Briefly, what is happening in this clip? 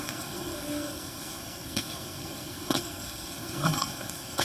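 A hand digging tool chopping and scraping into hard, dry earth while a crab burrow is dug out.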